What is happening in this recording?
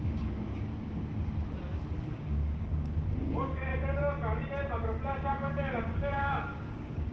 Soundscapes > Urban
Ambience Mexico City Indios verdes paradero night Take 3
Ambience in Mexico City at Indios verdes subway station 11 pm.
Mexico-City, Perifoneo, Anuncio, Metro, CDMX, night, noche, indios, df, Ambience, Mexico, verdes, paradero